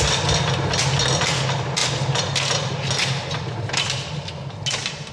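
Machinery in a cinema projection booth running: a steady low hum with a string of sharp mechanical clicks that come further apart and fade away toward the end.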